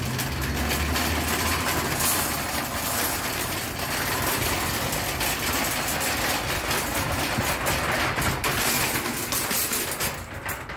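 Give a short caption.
Empty wire shopping cart being pushed along, its metal basket and casters rattling steadily as it rolls over the paving.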